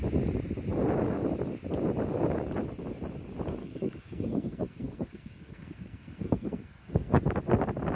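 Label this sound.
stream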